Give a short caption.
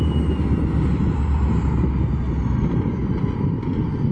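Steady low rumble of a running vehicle.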